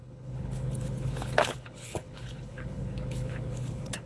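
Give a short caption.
Metal pick scraping and chipping at hard carbon soot that clogs the exhaust doser (aftertreatment fuel injector) port, heard as scattered small clicks and scrapes over a steady low hum. The soot blockage restricts injection and sets the excessively-high AFT fuel pressure code.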